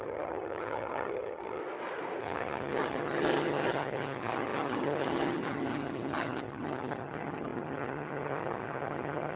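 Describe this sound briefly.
Steady jet engine noise from an F-16 and a MiG-29 manoeuvring in the sky.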